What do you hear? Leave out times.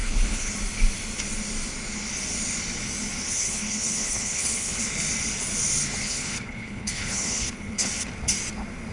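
Compressed-air paint spray gun spraying a coat of paint.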